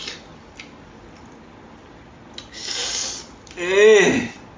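A man lets out a hissing breath through his teeth, then a wavering groan that rises and falls in pitch. He is wincing at the sourness of the green ambarella fruit he is eating.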